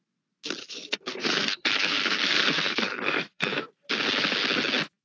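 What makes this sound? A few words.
noise burst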